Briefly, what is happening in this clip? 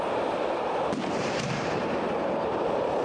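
Aerial firework shells bursting in a professional display.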